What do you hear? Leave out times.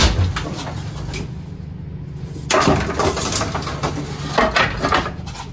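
Knocks, bumps and rattles of gear being shifted and pulled down from an overhead garage storage rack.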